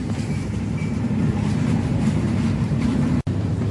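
Steady low hum of supermarket background noise, with a brief cut-out about three and a half seconds in.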